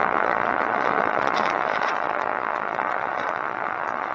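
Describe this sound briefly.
Steady rushing road noise of a recumbent cycle being ridden.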